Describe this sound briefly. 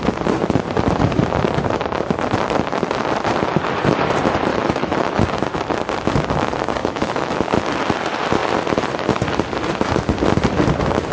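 Professional fireworks display finale: a dense, unbroken barrage of rapid cracks and bangs from many aerial shells bursting at once.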